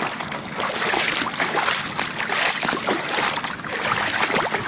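Irregular soft splashes and swishes of steps through waterlogged grass and shallow floodwater, over a steady hiss.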